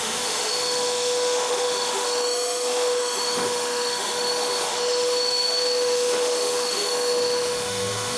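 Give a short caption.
Helix Turbo upright vacuum cleaner running steadily on carpet, with a constant whine over its motor noise and small swells in loudness as it is pushed back and forth.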